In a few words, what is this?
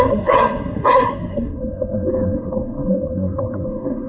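sea lion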